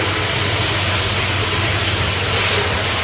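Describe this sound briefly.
Freight train of covered hoppers and tank cars rolling past at speed: steady noise of steel wheels on the rails, with a low steady drone underneath.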